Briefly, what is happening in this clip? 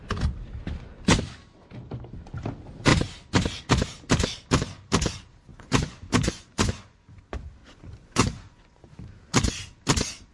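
Pneumatic nail gun firing nails through plywood roof sheathing.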